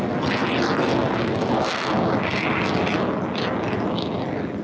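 Fighter jet's engine noise overhead: a broad rushing rumble with crackling, swelling louder about two seconds in.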